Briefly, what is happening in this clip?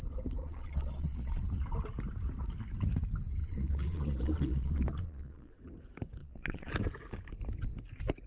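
Water heard through a camera held underwater while a dog dives and swims: a dense, muffled rumbling and gurgling.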